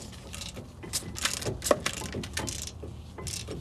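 Socket ratchet clicking as the 17 mm bolts of a Brembo brake caliper are loosened: a run of uneven clicks, with one louder click just under two seconds in.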